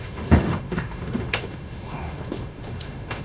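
Bally Eight Ball Deluxe pinball playfield being lifted and swung upright in its cabinet: a few scattered knocks and rattles of the wooden board and the mechanisms underneath it.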